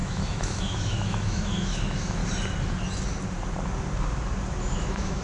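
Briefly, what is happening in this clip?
Outdoor garden ambience.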